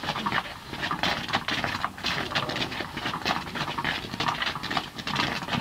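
Battery-powered Cat's Meow cat toy running, its wand sliding around under the nylon skirt: a faint, irregular scratchy rustling made of quick little clicks.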